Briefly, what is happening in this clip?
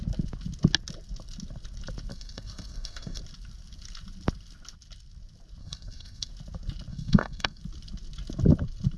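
Underwater sound picked up through an action camera's housing while swimming over a reef: irregular muffled thumps and knocks.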